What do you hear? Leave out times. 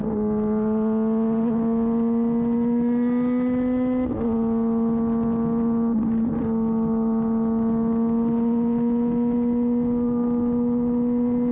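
Kawasaki ZX-10RR's inline-four engine running through an Arrow exhaust with the baffle (dB killer) removed, ridden at a steady cruise. It makes a loud, steady drone whose pitch rises slowly.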